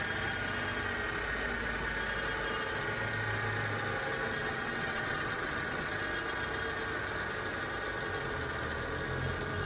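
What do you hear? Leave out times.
Brierley ZB-50 drill grinder running with no work in it, its electric motors and grinding wheel giving a steady hum with a high whine.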